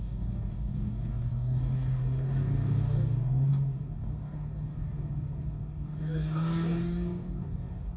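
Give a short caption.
V8 muscle-car engines heard from inside a Chevrolet Camaro ZL1's cabin while driving in traffic.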